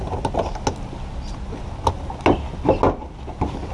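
Plastic bumper cover and wheel-arch trim being pulled and flexed by hand: a series of sharp clicks and knocks, the loudest two about two and a half and three seconds in.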